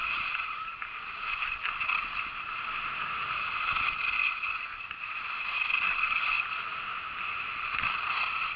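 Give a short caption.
Skis sliding down a groomed snow slope.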